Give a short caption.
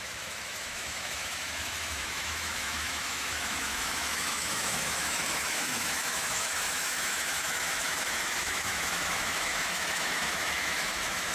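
Lionel O-27 toy trains running on three-rail track.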